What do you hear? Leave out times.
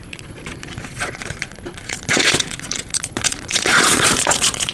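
A bar of soap's wrapper being crinkled and torn open by hand: dense crackling and ripping in three long stretches.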